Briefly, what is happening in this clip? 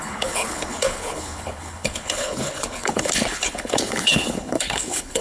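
A tool prying at the clips and carrier of a BMW E39's gear shifter: an irregular run of small clicks, taps and scrapes.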